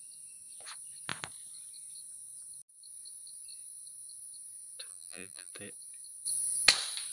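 Steady, shrill drone of tropical insects with a pulsing undertone. Near the end comes a single sharp crack from a shot of a pre-charged pneumatic air rifle.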